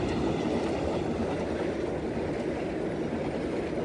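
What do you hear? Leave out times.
Bandung Raya local passenger train rolling past on the track, its coaches' wheels running over the rails.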